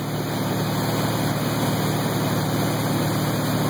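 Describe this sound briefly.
Tow boat's engine running steadily at speed, with wind and churning wake water rushing past.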